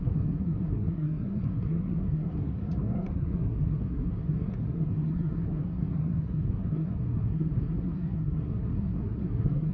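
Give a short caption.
Airbus A319 cabin noise on the ground.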